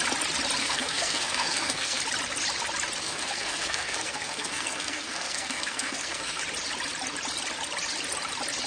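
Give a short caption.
Small waterfall.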